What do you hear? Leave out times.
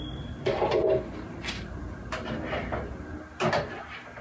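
A spoon clinking and scraping in a saucepan as hot cooked carrot and beetroot pieces are spooned out and dropped into a blender jar: a string of light knocks and taps.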